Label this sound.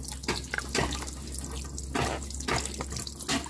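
tapping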